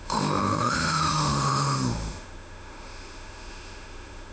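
A single loud snore lasting about two seconds, dropping in pitch as it goes.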